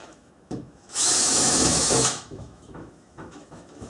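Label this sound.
power tool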